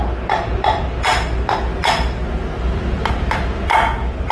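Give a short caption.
A hammer with a red plastic head taps a rusted, jammed spindle out of a Royal Enfield Bullet Electra 350's front drum brake backing plate.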